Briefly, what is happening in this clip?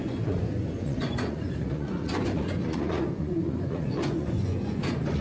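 Ride train of the Calico Mine Ride rolling through a mine tunnel: a steady low rumble with a handful of sharp clacks from the wheels on the track.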